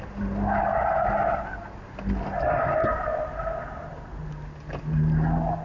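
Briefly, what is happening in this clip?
BMW E46 325xi Touring's straight-six engine running under load, heard from inside the car, with the tyres squealing in four bursts as the car is turned.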